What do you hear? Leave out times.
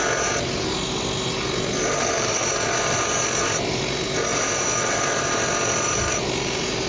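Belt sander of a Ryobi bench grinder/sander running steadily while a spring-steel knife blade is ground on the belt.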